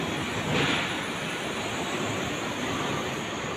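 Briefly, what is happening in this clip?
Machine-shop din from a running CNC turning lathe and surrounding machinery.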